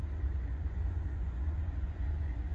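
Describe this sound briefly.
Freight train rolling past: a loud, steady low rumble of locomotives and railcars.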